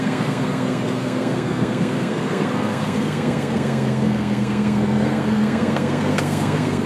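Toyota 4Runner engine running steadily at low speed on a dirt trail, heard from inside the cab, with tyre and cabin noise underneath. Its note shifts a little about three seconds in.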